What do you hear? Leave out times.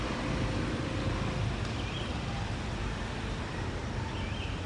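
Steady low rumbling outdoor background noise, with a few faint, brief high-pitched calls now and then.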